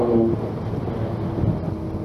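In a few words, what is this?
vehicle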